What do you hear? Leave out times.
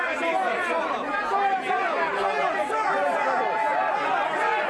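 A crowd of press photographers calling out and talking over one another at a red-carpet arrival, shouting to make the celebrities look their way.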